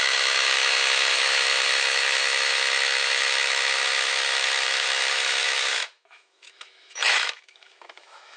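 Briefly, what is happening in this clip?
Electric drill running a bit into a painted wall.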